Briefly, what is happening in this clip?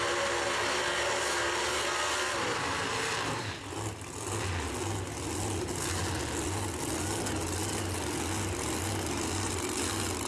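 Drag race car engines running with a deep, evenly pulsing low rumble.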